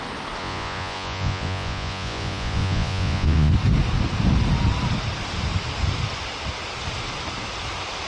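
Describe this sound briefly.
Wind buffeting the camcorder microphone in low rumbling gusts over a steady hiss.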